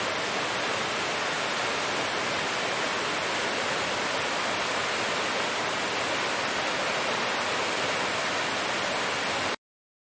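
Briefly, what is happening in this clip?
Waterfall.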